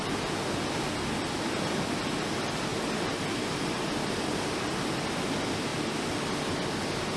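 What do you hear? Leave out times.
Steady, even machine noise of a bookbinding workshop, with no separate knocks or clicks standing out.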